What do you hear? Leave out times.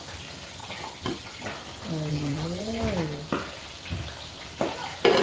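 Steady sizzle and bubbling from food cooking on a gas stove, with a pot of fish sinigang boiling on the front burner. A metal pot lid clanks a few times as it is lifted off and set back.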